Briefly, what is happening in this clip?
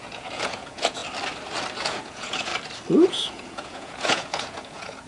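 Cardstock paper rustling, with scattered light clicks and taps, as a printed paper curtain is slid into the slots of a folded paper theater model.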